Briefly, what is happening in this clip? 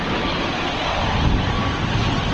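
Airliner engines at an airport give a steady whine that slowly falls in pitch, over a heavy low rumble of wind on the microphone.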